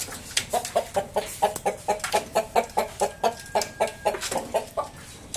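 A chicken clucking in a quick run of short notes, about four a second, stopping about five seconds in. The owner takes the birds to be afraid of the unfamiliar dragon fruit set before them.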